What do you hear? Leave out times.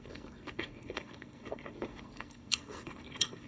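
A person eating a forkful of instant noodles.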